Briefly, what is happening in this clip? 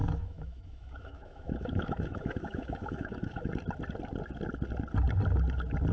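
Underwater sound picked up through a camera housing: a steady low rumble and hiss.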